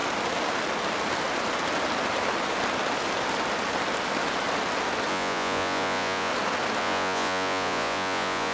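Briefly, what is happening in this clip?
Heavy rain falling steadily on a tarp overhead: a loud, even hiss of rain.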